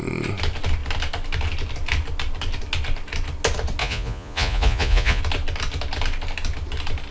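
Typing on a computer keyboard: rapid key clicks in quick runs, with a short lull about four seconds in.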